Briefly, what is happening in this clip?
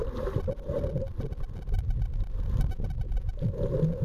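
Underwater noise picked up by a submerged camera: a steady muffled rumble with a hum that swells and fades.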